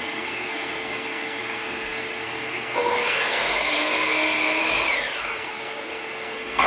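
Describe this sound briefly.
A shop vacuum runs steadily.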